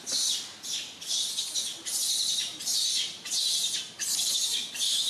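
Cicadas buzzing in rhythmic high-pitched pulses, about two a second.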